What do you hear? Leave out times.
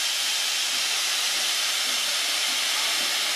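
LNER A3 Pacific Flying Scotsman standing with steam hissing steadily from its front end.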